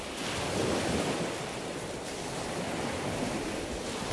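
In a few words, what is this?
ocean waves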